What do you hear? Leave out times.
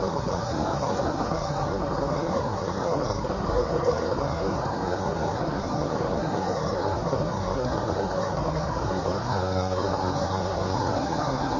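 Cessna 208 Caravan's single Pratt & Whitney PT6A turboprop engine and propeller in flight, heard from inside the cockpit: a steady, loud drone with a held mid-pitched tone over rushing air noise.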